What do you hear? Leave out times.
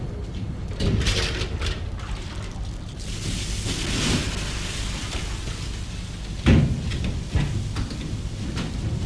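A scuffle in machinery: a string of knocks and bangs.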